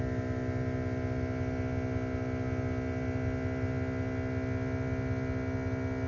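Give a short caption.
MaxiTrac 300 LPM 12-volt air compressor running steadily as it pumps up a 4-gallon air tank, with a vehicle engine idling underneath.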